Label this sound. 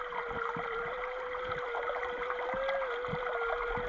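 metal detector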